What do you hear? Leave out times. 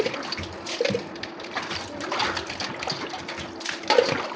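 Water splashing and swishing as a wet stainless-steel cooker panel is wiped down by hand, in irregular strokes.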